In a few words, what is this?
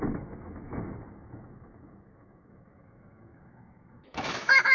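laughter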